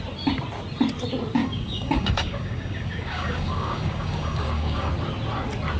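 A series of short low calls about every half second, with a few sharp clinks of metal spoons against a plate about two seconds in.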